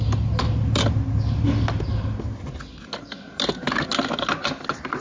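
Small plastic dollhouse pieces clicking and tapping irregularly as a doll is handled and set down among the toy furniture. The clicks come faster and closer together in the last couple of seconds.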